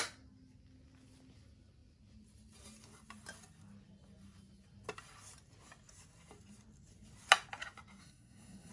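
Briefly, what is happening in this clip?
Small toy cooking pots and lids being handled and knocked together, giving a few sharp clinks and knocks.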